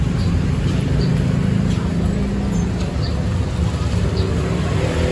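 Street traffic: a steady low rumble of idling and slow-moving car and motorbike engines in congested traffic.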